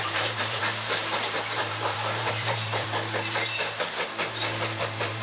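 Steam locomotive chuffing, with hissing steam in a steady rhythm of puffs over a steady low hum.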